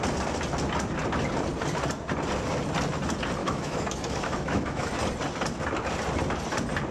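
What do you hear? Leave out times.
Water-powered sash sawmill running: its wooden gearing and saw mechanism clatter and knock steadily.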